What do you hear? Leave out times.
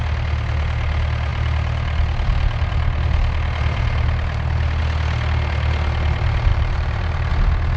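David Brown tractor engine running steadily while pulling a mounted plough through stubble, a deep, even engine note.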